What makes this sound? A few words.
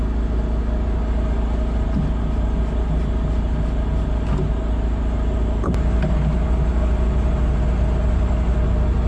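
engine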